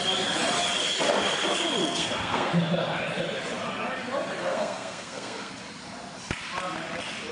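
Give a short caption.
Radio-controlled monster trucks racing across a hard indoor floor.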